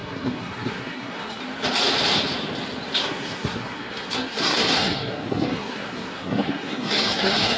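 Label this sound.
wind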